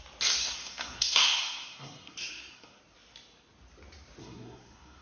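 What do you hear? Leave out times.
Aluminium Coca-Cola can opened by its pull tab.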